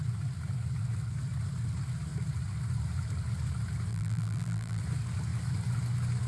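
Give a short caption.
A steady low rumble, with no speech over it.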